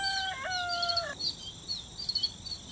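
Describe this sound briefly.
Dubbed farm ambience.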